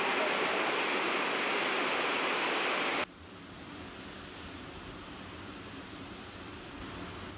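Loud, steady rush of a waterfall. About three seconds in it cuts abruptly to a much quieter, even rush of the falls.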